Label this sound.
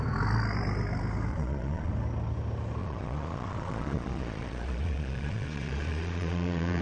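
car engine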